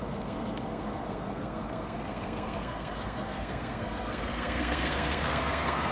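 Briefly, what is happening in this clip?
Escanaba & Lake Superior diesel locomotive No. 400 rolling slowly past, its engine running steadily.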